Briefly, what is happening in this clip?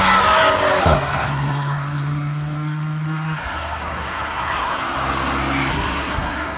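Hot hatchbacks, a Renault Mégane RS and a Mini among them, driving past on a racing circuit one after another.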